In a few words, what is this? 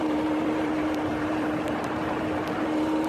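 boat engine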